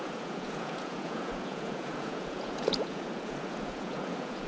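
Shallow river water flowing and rippling over a gravel bed, a steady rushing hiss, with one brief tick about three seconds in.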